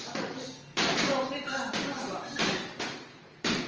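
Boxing gloves smacking against an opponent's gloves, arms and headgear in sparring: a series of about six sharp slaps, the loudest about a second in and near the end, each with a short room echo.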